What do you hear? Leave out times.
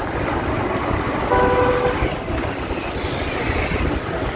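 Busy street traffic.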